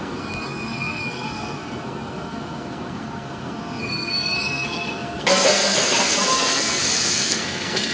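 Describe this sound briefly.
Daegu Metro Line 2 train braking to a stop at a station platform: a steady rumble with thin, high wheel squeals that glide in pitch.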